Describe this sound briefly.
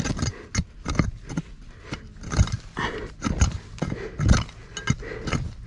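A thin blue digging bar scraping and knocking against rock and stony soil as it is prodded into a crevice.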